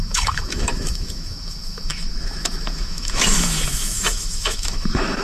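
A steady high insect drone, with scattered clicks and knocks of fishing gear handled in a kayak and a sharper, louder noise about three seconds in.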